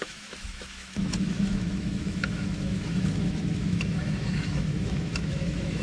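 Chicken frying in a pan, with light crackles and clicks. About a second in, a steady low rumble starts suddenly and becomes the loudest sound.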